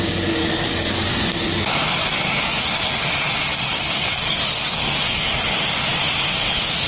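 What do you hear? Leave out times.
Aircraft engines running at an airfield.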